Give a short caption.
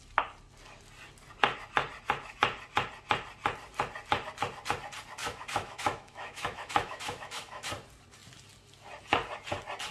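Chef's knife chopping flat-leaf parsley on a plastic cutting board.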